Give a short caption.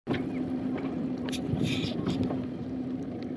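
A boat's engine running with a steady low drone, with wind on the microphone and water splashing in short bursts against the hull.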